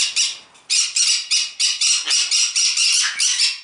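Green-cheeked conures screeching: a fast, even run of shrill calls, about five a second, that stops briefly just before the first second, then carries on.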